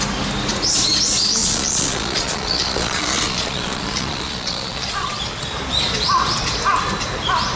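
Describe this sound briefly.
Birds calling outdoors: short calls in quick groups of two or three, a burst of higher chirps early on, over a steady low background rumble.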